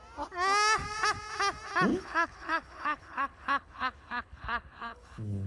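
A person laughing in a long, high-pitched run of 'ha-ha-ha' pulses, about three to four a second, that grows fainter toward the end. Near the end comes a brief low falling sound.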